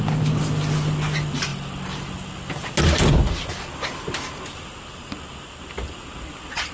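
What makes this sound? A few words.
door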